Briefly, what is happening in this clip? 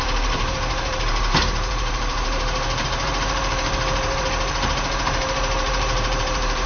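Side-loading garbage truck's diesel engine running as the truck drives off, its pitch rising as it pulls away.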